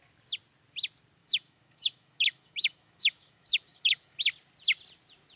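Pileated finch (tico-tico-rei-cinza) singing a run of about eleven sharp, steeply down-slurred notes, a little over two a second.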